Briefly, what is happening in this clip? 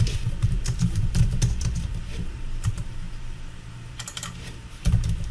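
Typing on a computer keyboard: quick runs of key clicks.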